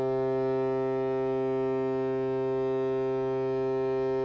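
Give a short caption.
Ship's whistle of the Japan Maritime Self-Defense Force training support ship Kurobe sounding a long blast on leaving port.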